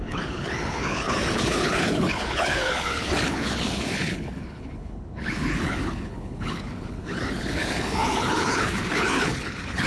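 Traxxas X-Maxx 8S electric RC monster truck's brushless motor whining under throttle, its pitch sliding down and later climbing again as it speeds up, over the rush of its tyres on dirt and snow. The sound is loudest about one and a half seconds in and again near the end.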